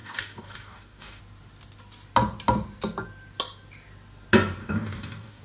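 Wooden spatula clattering against aluminium cooking pots as chana dal is scraped onto layered rice: a handful of sharp knocks, the loudest about two and a half and four and a half seconds in, over a faint steady hum.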